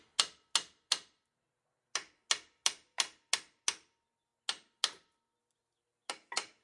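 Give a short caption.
Hammer tapping on the top and bottom of a 2004 Chevy Astro's rear disc brake caliper to knock it loose from the rotor.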